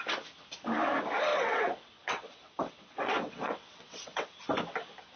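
A hard-shell carry-on suitcase being handled on top of a cardboard box: a scraping rub about a second in, and a run of short knocks and clicks from the shell and its fittings.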